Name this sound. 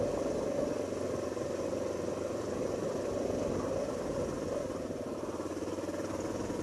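motorcycle engine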